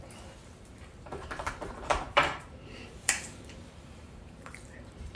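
Eyeglasses being handled and put on close to the microphone: soft rustling and a few sharp clicks, the sharpest about three seconds in and another near the end.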